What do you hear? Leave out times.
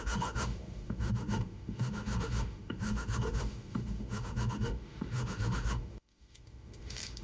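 A small needle file rasping back and forth on a small wooden model part clamped in a vise, in runs of quick strokes with short pauses between them.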